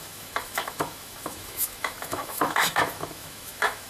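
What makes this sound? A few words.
electrical tape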